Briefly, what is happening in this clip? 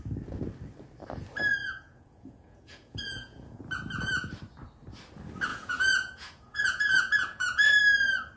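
Squeaker inside a plush elephant dog toy squeaking over and over in quick bursts of short, high squeaks as a Bichon Frise chews it.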